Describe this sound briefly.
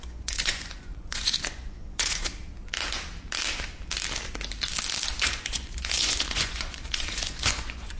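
Dried clay discs being cracked and crushed by hand: a dense run of sharp crackles and crunches as the hardened clay breaks apart.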